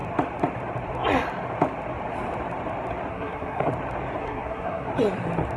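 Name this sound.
plastic handling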